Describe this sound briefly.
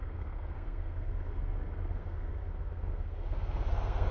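Helicopter's rotor and turbine engines running.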